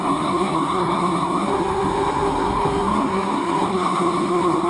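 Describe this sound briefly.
Drone's propellers and motors whining steadily.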